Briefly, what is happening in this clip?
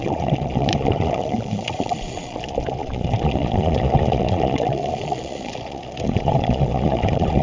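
A scuba diver's regulator breathing, heard muffled underwater.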